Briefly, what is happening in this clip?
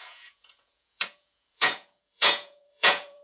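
Light metallic clicks of parts being handled, a short scrape.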